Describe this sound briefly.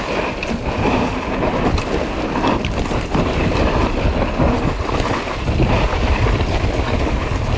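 Enduro mountain bike riding down a rocky trail: tyres crunching over stones and dirt, the bike clattering and rattling over the bumps, with wind rushing across the microphone.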